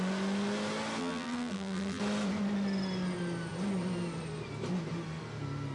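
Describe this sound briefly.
McLaren 12C GT3's twin-turbocharged 3.8-litre V8 heard from inside the cockpit at racing speed. The revs climb and fall again and again as the car accelerates and brakes, with a few short, sharp cracks.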